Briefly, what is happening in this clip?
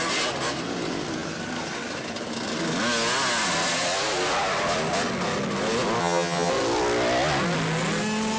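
Off-road racing motorcycles (enduro and motocross bikes) riding hard on a dirt track, the engines revving up and falling off over and over as the riders work through corners and jumps. Several bikes are heard at once.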